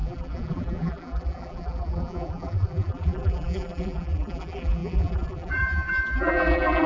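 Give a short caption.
Lead locomotive's air horn on an approaching CSX freight train.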